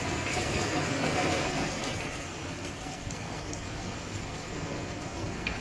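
Steady rain falling on a wet paved yard, loudest in the first two seconds, then easing to a softer, even hiss.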